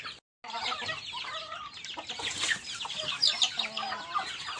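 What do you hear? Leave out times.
A flock of chickens feeding, clucking and chirping all through over many short pecking clicks.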